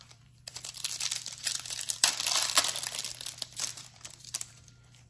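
Foil wrapper of a trading-card pack crinkling and tearing as it is torn open by hand. The crackle starts about half a second in, peaks near the middle and dies away about four and a half seconds in, leaving a few small clicks.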